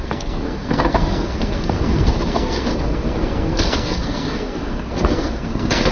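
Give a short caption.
Full-suspension mountain bike riding dirt singletrack: a steady rush of tyre noise and wind on the microphone, with the bike rattling and several sharp knocks as it hits bumps.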